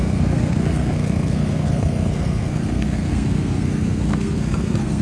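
Steady low engine drone of a distant motor, running evenly without change.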